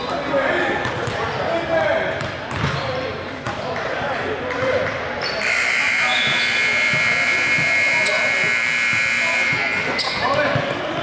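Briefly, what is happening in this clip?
Basketballs bouncing on a hardwood gym floor with players' voices in a large hall.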